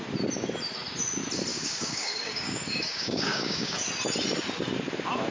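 Indistinct voices of people talking, with high birdsong in held, stepping notes from about a half to four seconds in.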